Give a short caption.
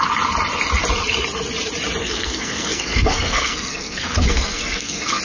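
Trigger spray bottle squirting fruit-and-vegetable wash onto potatoes, many quick squirts in a row.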